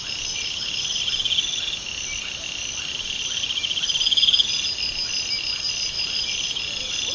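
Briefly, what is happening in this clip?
Night insect chorus: steady high cricket chirring.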